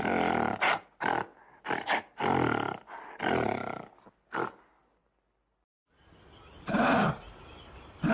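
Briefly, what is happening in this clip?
Animal calls.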